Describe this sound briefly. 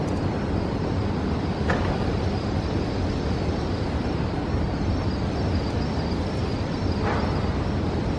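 Steady low rumble of outdoor background noise.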